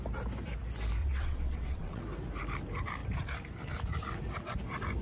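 A dog panting close to the microphone, with a low rumble of handling on the microphone in the first two seconds and a sharp click near the end.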